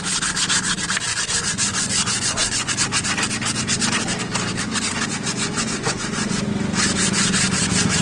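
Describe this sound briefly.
Wooden axe handle being hand-sanded with sandpaper.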